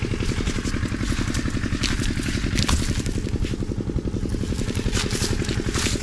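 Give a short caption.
A small engine running steadily nearby, with a fast, even pulse, and now and then a light scrape or crackle over it.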